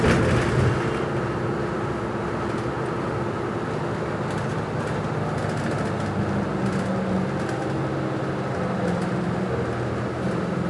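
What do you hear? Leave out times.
Inside a moving city bus: steady engine, tyre and road noise with a constant hum.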